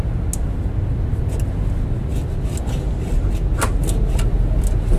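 Short metallic clicks and light rattles of a clutch release bearing being handled and fitted on a truck transmission's input shaft, the sharpest click a little under four seconds in, over a steady low rumble.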